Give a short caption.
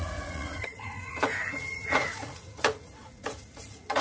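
Wooden spatula stirring and scraping onions and spice powders in a ceramic-coated frying pan.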